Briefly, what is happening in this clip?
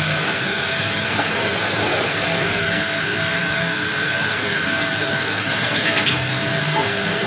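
Gravity-feed compressed-air spray gun hissing steadily as it sprays gloss PU finish.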